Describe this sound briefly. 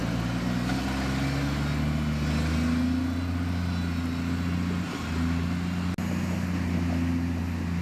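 Heavy diesel engine of earthmoving machinery running hard, its speed rising and falling in steps as the machine works under load.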